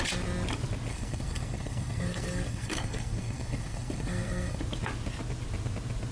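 A kitten's paws tapping and batting at a plastic mouse-in-a-track toy: three sharp taps, near the start, about three seconds in and about five seconds in, over a faint low hum.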